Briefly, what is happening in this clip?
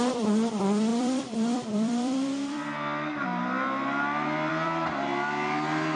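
Rally cars driven flat out on a special stage, engines revving high, with the pitch climbing and dropping sharply through gear changes and lifts as they pass.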